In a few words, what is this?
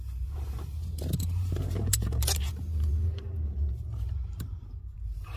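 ratchet wrench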